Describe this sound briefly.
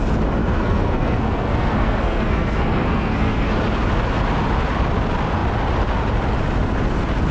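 Wind rushing steadily over the microphone of a moving vehicle, with the vehicle's road and engine noise underneath.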